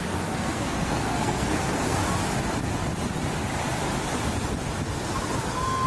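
Wind buffeting the microphone over the wash of waves and surf, with the rush of a power catamaran's hull and wake through choppy inlet water. A faint high whistle glides in near the end.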